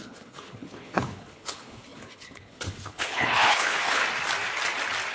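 Badminton rally: sharp racket strikes on the shuttle and players' footfalls on the court. About two and a half seconds in, the arena crowd breaks into loud cheering and applause as the point is won.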